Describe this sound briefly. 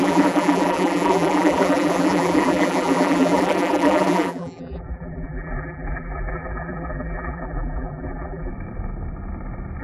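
Rotary DC welding machine running with a steady hum during stick welding with a basic electrode.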